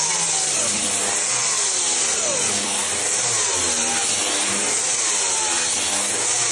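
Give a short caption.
Hand-held renovation grinder with a dust shroud and extraction hose running continuously while grinding down the floor surface.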